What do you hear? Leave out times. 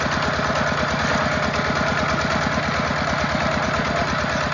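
Kubota two-wheel walking tractor's single-cylinder diesel engine running steadily under load, with a rapid, even beat of firing pulses.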